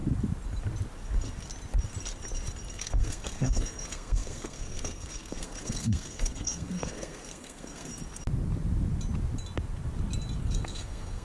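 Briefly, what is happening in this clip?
Climbing gear (carabiners and other metal hardware on a harness) clinking and jangling as a climber moves over granite, with a few sharp knocks and scuffs on the rock, under a low rumble on the microphone.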